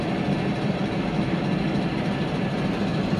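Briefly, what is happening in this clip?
Steady background machine noise: a low hum with hiss, unchanging throughout.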